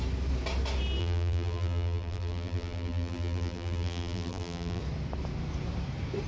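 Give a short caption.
Road traffic going past.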